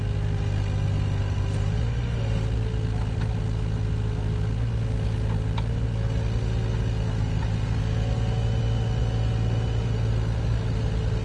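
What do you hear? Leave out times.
Diesel engine of a compact loader running at a steady speed.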